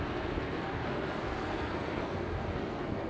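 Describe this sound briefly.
Steady engine and road noise heard from inside a moving car.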